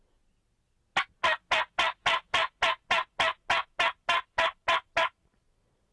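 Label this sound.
turkey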